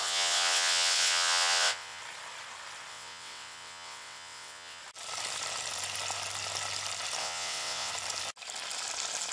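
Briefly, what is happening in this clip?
Hot oil sizzling in a steady hiss around small whole chickens deep-frying in a pot, in several stretches.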